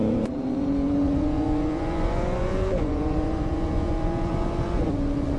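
Motorcycle engine pulling steadily up through the revs, its pitch dropping with an upshift about three seconds in and again about five seconds in, over wind noise.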